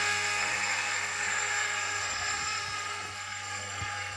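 Electric RC model helicopter (T-Rex 450 in a scale Lama body) hovering: a steady high motor-and-rotor whine over a low hum, slowly getting quieter.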